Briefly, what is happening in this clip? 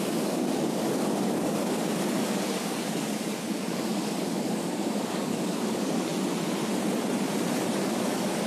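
Ocean surf breaking and washing in on a beach.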